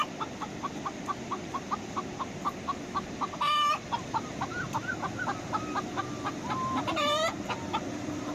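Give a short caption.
Chickens clucking.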